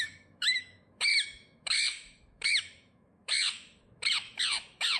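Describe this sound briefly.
Indian ringneck parakeet squawking over and over.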